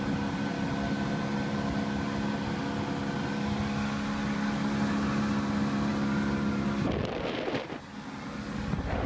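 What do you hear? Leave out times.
Outboard motor of a freshly tuned-up 2003 Pioneer 175 boat running steadily under way at about 30 mph, a loud even drone.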